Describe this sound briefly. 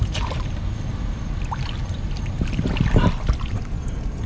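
Water splashing and sloshing as a large snook is held by the lip in the shallows and lifted out, with scattered short splashes and knocks over a steady low rumble.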